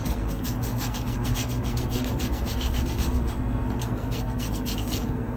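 Kitchen knife slicing the rind off a melon on a plastic cutting board: many short, irregular rasping strokes of the blade through rind and flesh, over a low steady hum.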